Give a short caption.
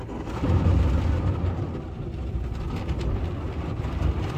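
Automatic car wash heard from inside a pickup truck's cab: water spray and soft-cloth brushes scrubbing over the windshield and side windows over a steady low rumble.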